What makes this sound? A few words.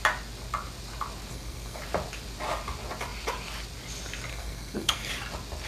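toy blocks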